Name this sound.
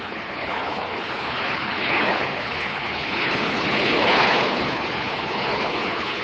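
jet airliner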